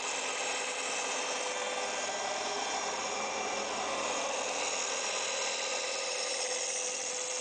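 Mico Collet A015 gear shaper cutter grinder running, its grinding wheel spinning over a shaper cutter with a steady, high hiss and whine and several held tones.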